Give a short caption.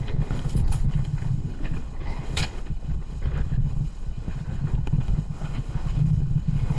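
Footsteps of a person walking through grass and brush: uneven thuds with rustling and scattered clicks from handled gear.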